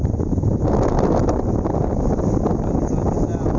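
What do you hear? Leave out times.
Strong storm wind blowing across the microphone: a loud, steady rush of low noise with surf breaking on the shore beneath it.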